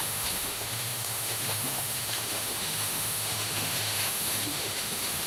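Catfish pieces, just added, sizzling in hot peanut oil in a cast iron skillet: a steady hiss with scattered small pops.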